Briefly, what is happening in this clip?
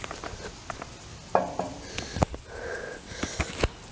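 A boy making fake retching and gagging noises, pretending to be sick.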